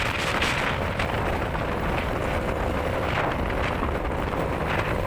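Wind buffeting the camera microphone: a steady rumble and rush.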